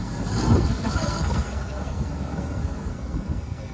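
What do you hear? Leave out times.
Outdoor rumble of wind on the microphone and road traffic.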